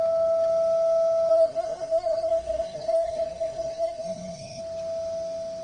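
A single held high note from the ensemble, almost a pure tone with no wavering, slowly fading away.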